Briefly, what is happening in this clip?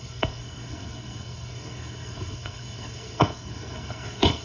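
Stylus tapping on a tablet's glass screen.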